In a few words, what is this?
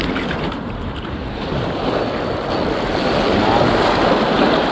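waves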